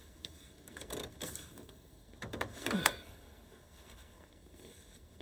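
Handling noise on a portable air conditioner's plastic casing: a few knocks and scrapes around the side grille, in two clusters about a half and two and a half seconds in, the second the louder, over a low steady rumble.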